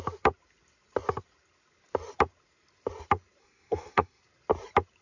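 Large cleaver-style knife chopping a folded sheet of fresh pasta dough into strips on a floured wooden board: the blade knocks on the wood in quick pairs, about once a second.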